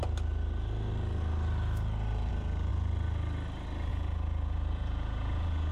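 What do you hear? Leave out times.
Motorhome's onboard diesel generator running steadily, powering the air conditioning.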